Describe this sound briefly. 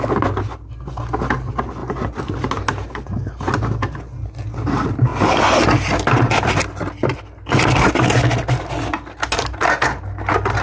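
A model kit's clear plastic tray insert and cardboard packaging being handled as the car body is worked free.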